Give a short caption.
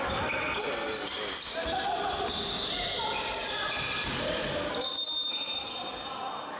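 Basketball being dribbled and bouncing on a wooden gym floor, with players', coaches' and spectators' voices echoing in a large sports hall.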